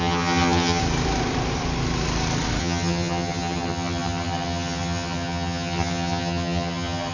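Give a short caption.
Go-kart's small petrol engine running steadily, heard from on board while driving.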